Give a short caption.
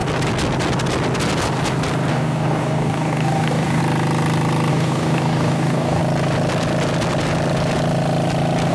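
Motorcycle engine running steadily at highway speed, heard from a moving bike with wind rushing over the microphone.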